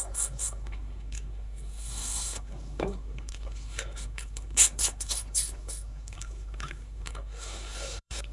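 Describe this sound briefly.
Close-miked chewing of mutton curry with bhature eaten by hand: wet mouth clicks throughout.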